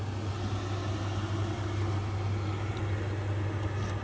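Steady low hum of machinery running aboard a yacht, even and unchanging.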